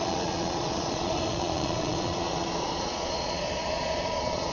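Electric leaf blower, its tube removed, running steadily and blowing water off a car wheel: a rush of air with a steady motor whine on top.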